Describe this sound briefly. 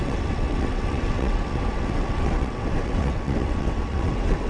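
Triumph Tiger 900's three-cylinder engine running steadily on the move, under a constant rush of noise.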